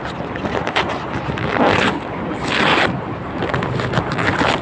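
Paper envelope being torn open by hand: crinkling and tearing paper, with louder rips about two seconds in, around three seconds and near the end.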